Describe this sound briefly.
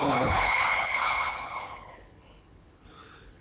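A man breathing deeply and audibly, in and out through the mouth, during a bioenergetics body exercise.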